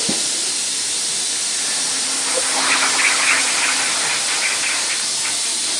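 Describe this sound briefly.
Bourbon bottling line running, its rotary filling and capping machine giving a steady high hiss. Glass bottles clink now and then.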